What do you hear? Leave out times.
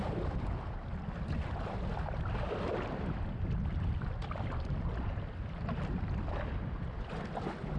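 Kayaking on a river.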